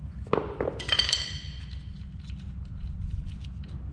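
Metal tools clinking at an engine: a dull knock, then a short ringing metal clink about a second in, as the improvised chain-and-drill-bit puller is taken off the oil pump. A few faint ticks follow over a low steady hum.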